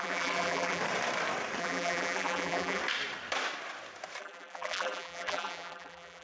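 Skateboard wheels rolling loudly over rough pavement, with four sharp clacks of the board in the second half as the rolling fades.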